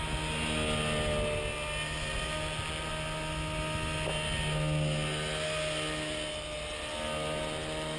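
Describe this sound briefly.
Gaui EP200 electric radio-controlled helicopter in flight: a steady hum from its motor and rotors that wavers up and down in pitch as it manoeuvres, over a low rumble of wind on the microphone.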